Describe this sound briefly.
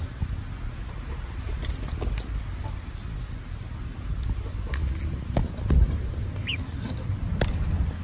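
Young Barred Rock chickens giving short, high, falling peeps.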